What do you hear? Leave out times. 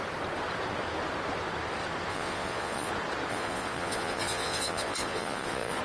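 A few small sharp clicks as a fire piston is handled and opened.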